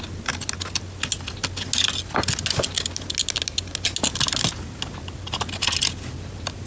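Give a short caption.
Irregular small clicks, taps and scrapes of hand tools and small phone parts being handled during a smartphone screen replacement.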